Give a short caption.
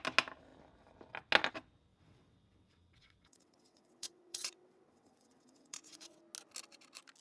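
Small steel mallet-head parts being handled on a steel bench plate.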